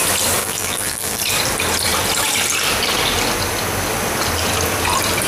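Milk pouring in a steady stream from a bowl into a kadai, a faint liquid splashing and trickling.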